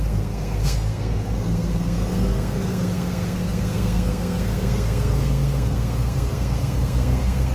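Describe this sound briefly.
Heavy diesel trucks running at low speed under load on a steep hairpin climb, with a low engine drone whose pitch wavers slowly.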